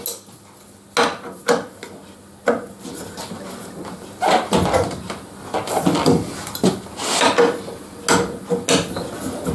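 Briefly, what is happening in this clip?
Irregular clicks, knocks and scraping of metal parts as the clamps and arm of a circular saw blade sharpener are set up by hand with a T-handle hex key.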